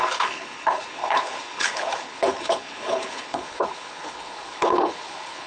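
Irregular knocks and taps of kitchen work, about a dozen of varying strength. The loudest is a quick double knock about four and a half seconds in.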